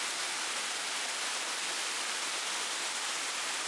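Steady rush of flowing water, an even hiss with no pauses or changes.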